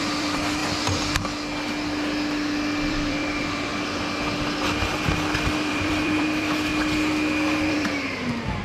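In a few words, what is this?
hammer drill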